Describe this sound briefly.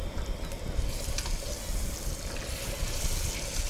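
Wind buffeting the microphone in gusts, over a faint steady burner tone, with butter and fish fillets sizzling in a hot cast iron skillet.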